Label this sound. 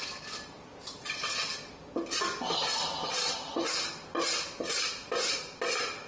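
spoon stirring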